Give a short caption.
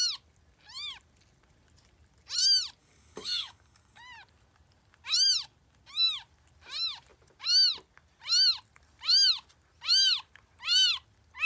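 Newborn kitten crying in short, high-pitched mews, each rising and falling in pitch.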